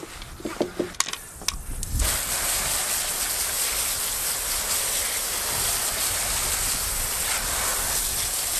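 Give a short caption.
Brief scrubbing with a stiff brush on a trailer wheel.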